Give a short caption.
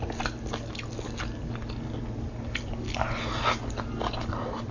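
Close-miked eating of rice and butter chicken curry by hand: steady chewing with many small wet mouth clicks, and the soft squish of fingers through saucy rice. A low steady hum runs underneath.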